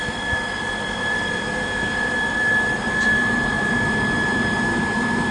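Liquid loss-in-weight feeder running: a steady machine hum with a thin, constant high whine from its metering pump motor.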